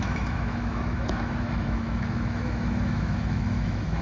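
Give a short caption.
Kobelco hydraulic excavator's diesel engine running steadily during demolition work.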